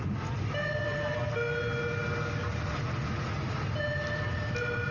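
Steady running noise of a slow passenger train heard from an open coach window. Over it, a high-then-low two-note tone sounds twice, about three seconds apart.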